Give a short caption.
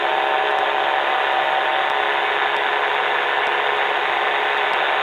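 Engine and pusher propeller of an Evolution Revo ultralight trike running steadily in cruise flight, a constant multi-tone drone.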